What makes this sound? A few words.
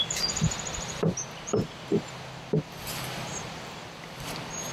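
screwdriver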